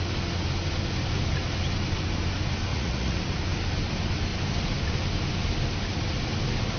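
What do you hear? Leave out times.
Bus engine running at highway speed with road and wind noise, heard from inside the driver's cab.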